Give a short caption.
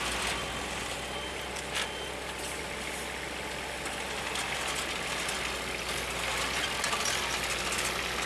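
Kubota compact tractor's diesel engine running steadily under load while it drives a PTO rotary tiller through bare soil.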